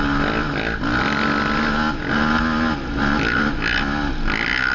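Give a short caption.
Sport ATV engine being ridden hard, its pitch climbing and falling again and again with the throttle and gear changes, over a steady rattle of the machine on rough ground.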